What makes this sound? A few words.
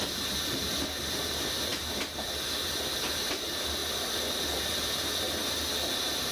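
train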